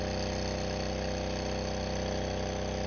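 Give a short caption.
Brush fire truck's engine and water pump running steadily at one unchanging pitch while the hose sprays water, with a hiss over the engine drone.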